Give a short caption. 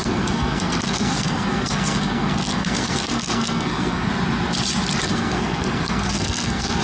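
Folded paper units of a 3D origami model rustling and crinkling as fingers push and adjust them, in irregular short scratchy clicks, over a steady low hum.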